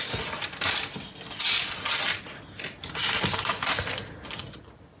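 Thin Bible pages being turned and smoothed by hand: several soft paper rustles, the strongest about one and a half and three seconds in.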